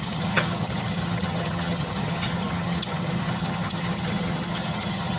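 Broth simmering and sizzling in a wok under a layer of fresh spinach leaves, a steady hiss over a low hum, with a couple of light clicks, the louder one near the end.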